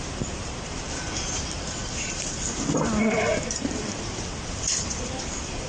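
A cat meowing once, a short call of under a second, about halfway through; otherwise near silence, with a faint click near the end.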